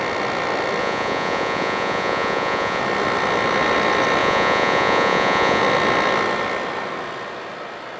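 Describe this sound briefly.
Vintage Fedders Cool Tote 5000 BTU window air conditioner running in cooling mode: a steady rush of air from its fan with a few steady tones, over a very quiet compressor.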